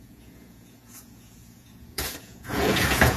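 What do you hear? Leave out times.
The plastic crisper drawers of a Samsung Family Hub refrigerator being slid open and pushed shut.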